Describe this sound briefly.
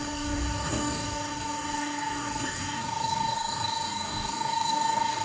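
C strut channel roll forming machine running: a steady mechanical whine with several held tones, and a few knocks now and then.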